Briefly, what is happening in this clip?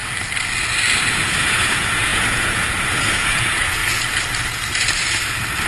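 Skis sliding over packed snow, a rushing hiss that swells and fades as the skier turns, over a low rumble of wind on the microphone.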